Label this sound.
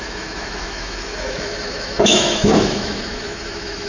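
stamping press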